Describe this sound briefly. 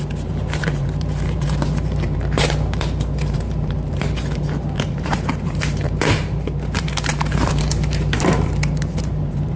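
Pokémon trading-card blister pack and booster wrapper being torn open by hand.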